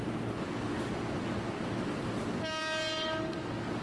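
Ex-JR 203 series electric commuter train sounding its horn once, a single steady-pitched blast of about a second, about two and a half seconds in, over the steady rumble of the approaching train.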